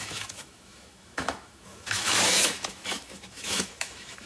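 Paper packaging rustling and crinkling as items are handled and lifted out of a cardboard box: a few short rustles, with one longer, louder rustle about two seconds in.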